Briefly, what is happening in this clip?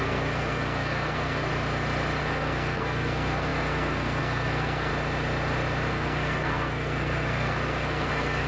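Engine of a Wolfe Ridge compact commercial hydraulic log splitter running steadily at a constant speed, with a few sharp knocks of log rounds being set onto its steel rack and table.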